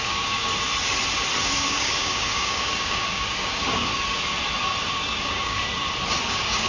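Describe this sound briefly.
Steady background noise of a large warehouse store.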